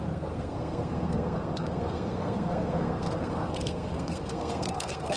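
Steady low rumble of road traffic from a nearby highway, with several sharp clicks and taps in the last second or so.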